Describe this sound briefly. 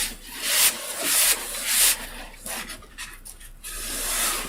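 A cloth rubbing over the surface of a turned wooden plate, wiping it off in uneven strokes with short pauses.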